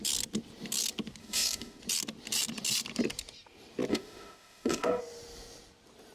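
Socket ratchet wrench clicking in quick strokes, roughly two a second, undoing the tappet-cover bolts on a GM Detroit Diesel 8V71 engine. A couple of knocks follow, then one loud metal clank that rings briefly about five seconds in.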